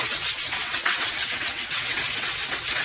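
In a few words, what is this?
scrubbing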